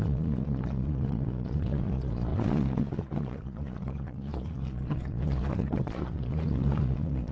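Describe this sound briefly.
Tractor engine running while it drives with a caged IBC tote on its front forks, with many knocks and rattles and wind on the microphone.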